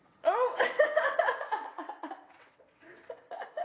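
A person laughing for about a second and a half, starting about half a second in. Near the end there is faint crunching from a small terrier eating dry food from its bowl.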